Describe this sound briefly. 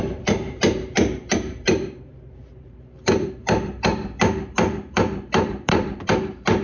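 Sledgehammer striking a pickle fork wedged into a front suspension ball joint to split its tapered stud from the knuckle.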